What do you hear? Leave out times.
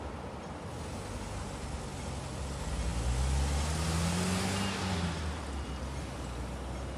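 Steady road traffic noise from a highway.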